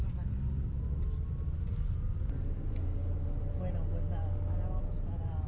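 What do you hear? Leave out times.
Steady low rumble of a moving minibus, engine and road noise heard from inside the passenger cabin, with faint talk from passengers over it.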